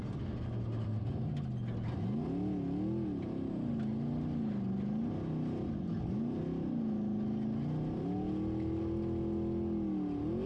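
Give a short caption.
Formula Offroad car's engine heard on board, revving up and down again and again as the throttle is worked on a hill climb.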